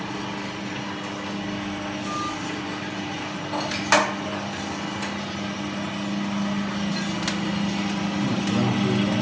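Small drum coffee roaster running, its 1 hp electric motor and gearbox turning the drum with a steady hum. One sharp clack about four seconds in and a fainter click near the end.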